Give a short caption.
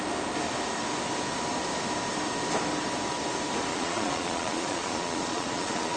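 HP Scitex TJ8300 industrial inkjet press running: steady machine noise with a constant high whine.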